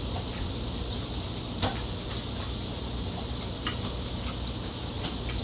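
Cooked shrimp shell being peeled off by hand: small scattered clicks and crackles. There is a sharper click about one and a half seconds in and another about three and a half seconds in, over a steady low hum.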